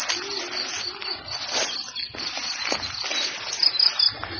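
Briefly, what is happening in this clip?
Outdoor insect chorus.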